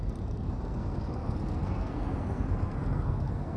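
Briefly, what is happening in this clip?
Road traffic: cars passing on a street.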